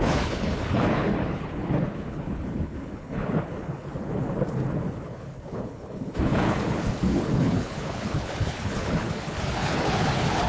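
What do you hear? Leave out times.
Thunderstorm: low rumbling thunder.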